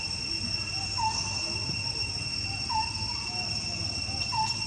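Steady high-pitched drone of insects, with a short chirping call repeated about every second and a half.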